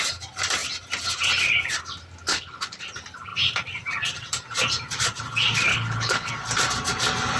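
A wad of banknotes being counted by hand, the notes flicked one after another in a run of short, crisp paper snaps and rustles. A few chirps sound in the background.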